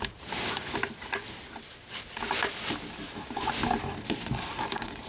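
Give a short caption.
Handling noise: cotton-gloved hands rubbing and shifting an antique doll's jointed body and limbs, with soft rustling and irregular light knocks and clicks.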